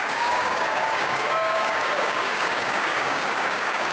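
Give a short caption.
Audience applauding steadily after a talk, starting just after the last words, with a few brief whoops over the clapping.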